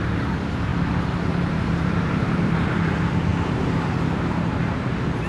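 Steady drone of motor traffic with a low hum running under it. Near the end comes one short high-pitched squeak.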